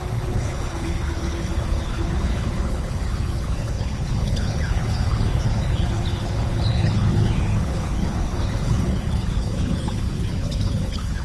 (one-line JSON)
{"title": "Crnomelj, Slovenija - At the spring of Lahinja river", "date": "2012-06-28 08:00:00", "description": "river spring, birds and wood sawing", "latitude": "45.51", "longitude": "15.20", "altitude": "146", "timezone": "Europe/Ljubljana"}